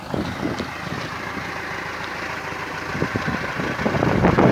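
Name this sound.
tractor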